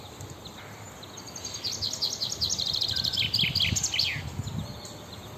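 A songbird sings one phrase of about two and a half seconds: a run of quick high notes that steps downward and ends in a lower flourish. A low rumble runs underneath.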